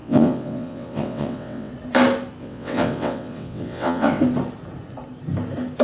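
Sharp metal clicks and knocks from the South Bend drill press head as the quill return spring is wound and its housing set by hand, a handful of strikes, the loudest just after the start and again about two seconds in.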